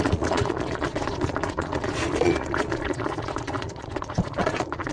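Lemon caper sauce bubbling faintly in a cast iron skillet just taken off the boil, with a few light clicks of a fork and spoon against the pan.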